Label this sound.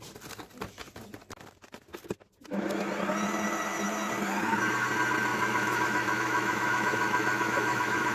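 hand mixer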